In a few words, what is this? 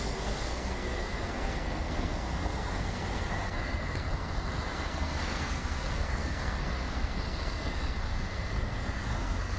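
tram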